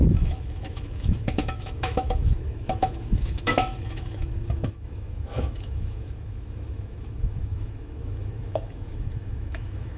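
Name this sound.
spoon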